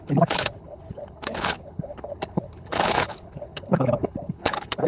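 Spanner and cordless impact gun on the 14 mm bolts of a Toyota Hilux rear tailshaft flange: about four short rasping bursts among clinks and scrapes of metal.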